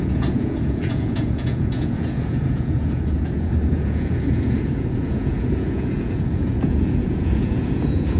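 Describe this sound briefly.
Loaded freight gondola cars rolling past on steel wheels: a steady low rumble of wheels on rail, slowly getting louder.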